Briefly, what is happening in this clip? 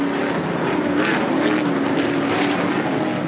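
Several Stadium Super Trucks' V8 racing engines running hard together, their pitch rising and falling as they rev through gear changes and corners.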